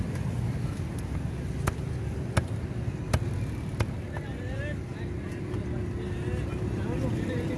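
Heavy cleaver chopping rohu fish into pieces on a wooden log chopping block: a series of sharp chops in the first half, over a steady low background rumble.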